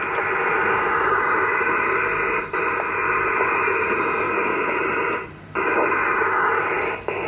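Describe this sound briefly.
Radio communications channel hiss with no one speaking, as the loop is keyed open. It comes in four stretches that cut in and out sharply.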